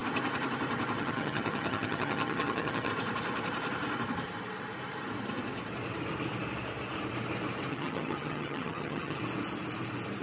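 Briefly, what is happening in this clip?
Metal lathe running steadily as its cutting tool turns a steel shaft: a continuous mechanical machine noise, dipping briefly a couple of times.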